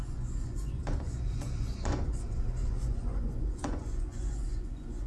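Marker pen writing on a whiteboard: three short squeaky strokes, the loudest about one and a half seconds in, over a steady low hum.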